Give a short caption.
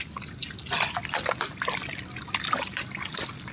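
Wet splashing and dripping as small seluang fish flop in the shallow water of a fish-trap net while hands scoop them up.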